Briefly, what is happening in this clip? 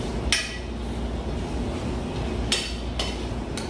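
A metal utensil stirring flour into shrimp and fish in a stainless steel pan, scraping and clinking against the pan at irregular moments, over a steady low hum. This is the flour being mixed in to thicken the étouffée.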